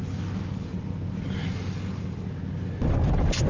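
Low, steady rumble inside a pickup truck's cab. It jumps louder about three seconds in.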